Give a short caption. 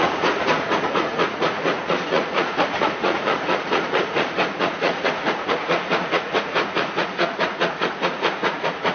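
Steam locomotive pulling a passenger train away, its exhaust chuffs coming evenly and gradually quickening.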